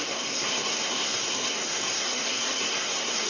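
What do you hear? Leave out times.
Metal lathe running, with a carbide-insert tool taking a 50-thousandths-deep turning cut on the spinning workpiece.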